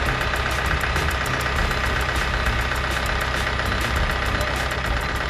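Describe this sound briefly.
SML truck's diesel engine idling steadily.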